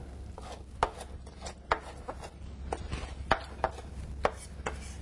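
Chef's knife mincing lobster tail meat on a cutting board: about ten sharp, irregular knife strikes, over a low steady hum.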